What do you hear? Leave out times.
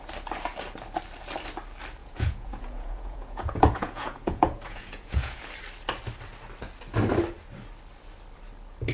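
Small cardboard boxes of Topps Triple Threads baseball cards being handled and set down on a table: irregular knocks and short rustles.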